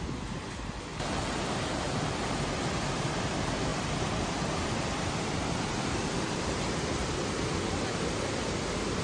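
Waterfall: a steady rush of falling water that jumps suddenly louder about half a second in.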